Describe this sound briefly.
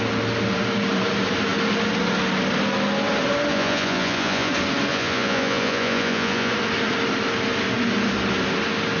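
Cabin of an Irizar ie bus 12 battery-electric city bus under way: tyre and road noise with a steady electrical hum, and the drive's whine gliding up and down in pitch as the bus speeds up and slows.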